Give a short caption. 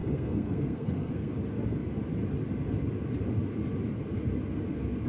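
Steady rumble of a passenger express train's coach running along the track, heard from inside at an open window, with the noise sitting mostly low.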